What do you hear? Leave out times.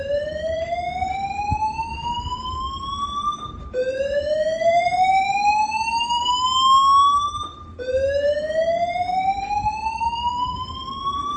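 Notifier AMG-1 voice-evacuation fire alarm speakers sounding the slow-whoop evacuation tone: a short steady tone.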